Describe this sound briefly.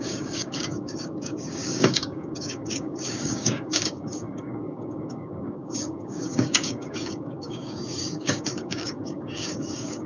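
Wooden barbecue skewer dragged along the score lines of foam board to open the scored cuts.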